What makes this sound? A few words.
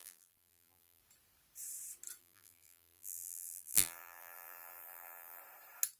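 scissors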